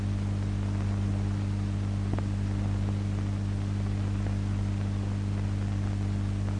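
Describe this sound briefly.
Steady low hum with hiss: the background noise of an old film soundtrack between narration lines.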